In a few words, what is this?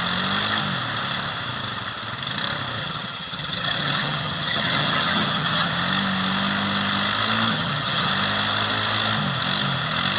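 ATV engine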